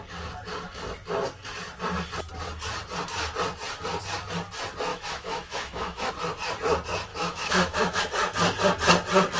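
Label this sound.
hand saw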